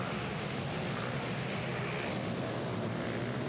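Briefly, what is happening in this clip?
Several small pit bike engines running hard during a race, a steady, dense engine drone.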